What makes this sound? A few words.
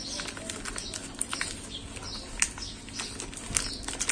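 plastic wrapping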